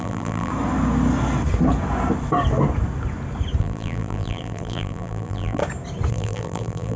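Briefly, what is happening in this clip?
Fried pangas fish pieces tipped from a steel bowl into a wok of simmering curry.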